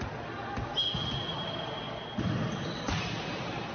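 A whistle blown in one steady note for about two seconds, then a sharp smack of a hand striking a light volleyball, with the hall echoing behind it. There are fainter ball knocks earlier, and voices in the hall.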